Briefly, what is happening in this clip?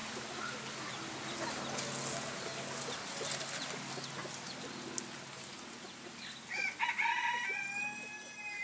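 Young chickens calling while foraging: scattered short clucks and peeps.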